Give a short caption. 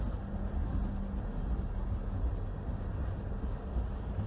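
Freight train tank cars rolling past close by, a steady rumble of steel wheels on the rails with faint clicks over the joints.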